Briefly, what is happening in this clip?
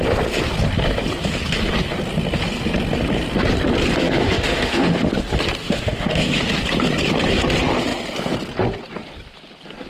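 Mountain bike descending a dirt forest trail: a steady rumble of knobbly tyres on dirt, with the bike clattering and knocking over roots and bumps.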